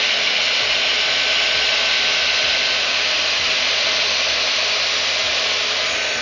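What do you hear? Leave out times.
Hot-air plastic welding gun blowing steadily while welding HDPE rod into the joint: a constant airy hiss with a faint thin whine.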